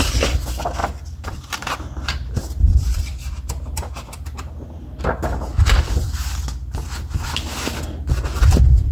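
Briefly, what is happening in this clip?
Paper pages of a handmade journal being handled and turned, rustling and crinkling irregularly. A few soft thumps come as pages are flapped or laid down.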